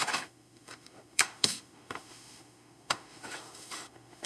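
Thin polycarbonate body shell of a 1/12 scale pan car being handled and pressed down onto the chassis: a rustle, then a handful of sharp plastic clicks spread over a few seconds.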